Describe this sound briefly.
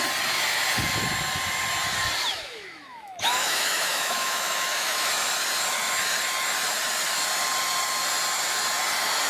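Dyson V6 Absolute cordless stick vacuum's motor starting up and running with a steady high whine over the rush of suction.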